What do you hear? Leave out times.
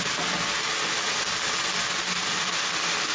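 Minced meat and onions sizzling in a stainless steel frying pan, with a wooden spatula stirring and scraping against the pan.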